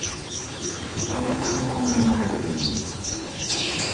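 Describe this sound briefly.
Cattle lowing.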